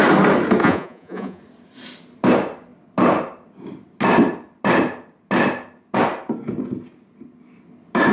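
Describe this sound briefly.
Old painted wooden wall panelling being worked by hand.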